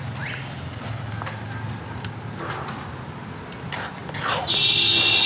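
Wet cement slid from a metal pan onto a stove mould and worked with a trowel: soft scrapes and light metal taps. About four and a half seconds in, a much louder, shrill, steady sound starts and holds.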